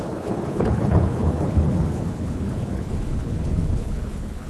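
Rolling thunder over steady rain: a low rumble that swells about a second in and then slowly fades, with the hiss of rainfall underneath.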